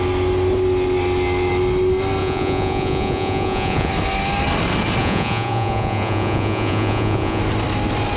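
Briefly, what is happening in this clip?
Motorbike engine running steadily under way, with road and wind noise. Its note dips and rises slightly several times.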